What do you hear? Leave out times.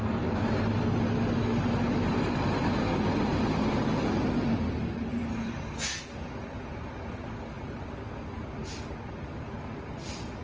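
Volvo D11 10.8-litre diesel of a 2009 Volvo VNM semi tractor running as the truck moves at low speed.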